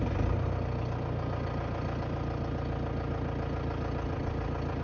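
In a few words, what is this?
tractor engine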